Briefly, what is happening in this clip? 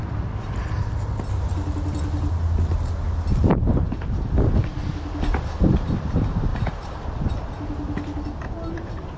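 Phone ringback tone coming faintly from a phone's speaker.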